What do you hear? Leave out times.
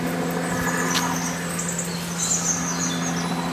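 Outdoor woodland ambience: faint scattered bird chirps over a steady low hum.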